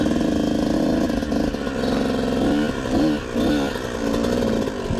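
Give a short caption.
Kawasaki KX125 two-stroke dirt bike engine being ridden hard, revving up and falling back again and again as the throttle is opened and closed through the gears, with short dips where the throttle is chopped.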